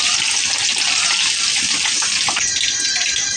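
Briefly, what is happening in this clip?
Chicken pieces deep-frying in hot oil: a steady sizzle full of small crackles and pops.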